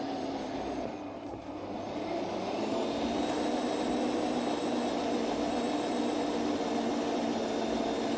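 Electric stand mixer's motor running while its dough hook kneads bread dough in a steel bowl. The hum gets louder and fuller about two and a half seconds in.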